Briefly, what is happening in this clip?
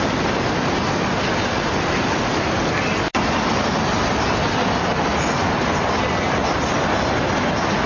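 Steady, loud city traffic noise.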